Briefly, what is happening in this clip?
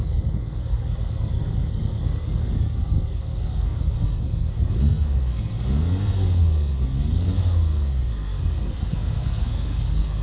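Mitsubishi Lancer Evolution IX's turbocharged four-cylinder engine accelerating, its pitch rising in several runs with drops between as it changes gear, over a steady low rumble.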